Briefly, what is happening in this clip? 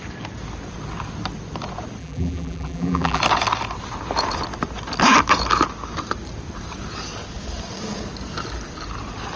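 A zippered watermelon-shaped case being handled and unzipped: a few sharp clicks and short rasps of the zipper, with quiet rustling between.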